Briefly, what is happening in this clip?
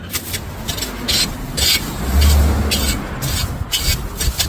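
A small motor of a garden power tool runs at a steady speed.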